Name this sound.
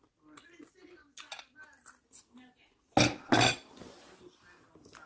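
dishes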